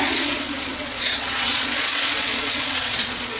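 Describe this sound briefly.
Coconut milk sizzling in a steel wok while a spoon stirs and scrapes curry paste through it.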